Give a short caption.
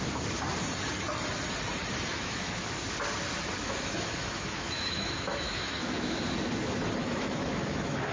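Roll forming machine running, its steel forming rollers turning as coated steel roofing sheet feeds through: a steady mechanical rumble with a few sharp clicks and knocks.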